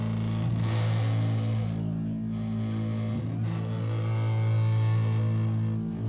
window resonating
heavy window resonance
10 September 2011, 15:12